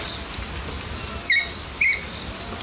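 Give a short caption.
Outdoor wildlife ambience: a steady high-pitched insect trill.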